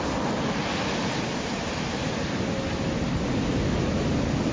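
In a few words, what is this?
ocean waves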